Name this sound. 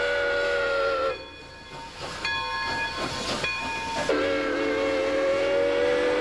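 steam whistle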